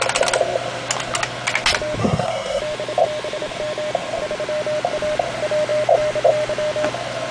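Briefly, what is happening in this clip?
Morse code (CW) on the 20-metre band from an Elecraft K2 transceiver: a single mid-pitched tone keyed on and off in fast dots and dashes over receiver hiss.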